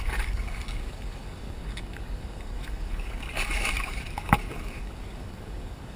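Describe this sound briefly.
Water sloshing and splashing against a kayak hull, with scattered sharp knocks and clicks from rod-and-reel handling, while a bass is hooked and played on a bent rod.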